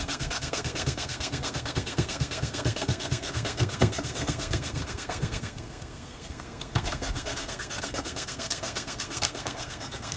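Hand sanding of a Commodore 64's plastic bottom case with a small piece of sandpaper, rubbed back and forth in quick short strokes around a snapped-off screw standoff to roughen the plastic so the glue will key. The rubbing eases off for about a second some five and a half seconds in, then resumes.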